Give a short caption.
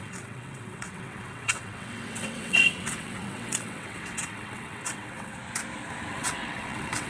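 Spades scraping and clinking as a compost heap is turned and mixed: irregular sharp scrapes over a steady low hum.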